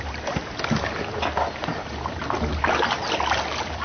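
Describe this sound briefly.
Small irregular splashes and lapping of water around the anchored boat and from a swimmer, over a low pulsing rumble.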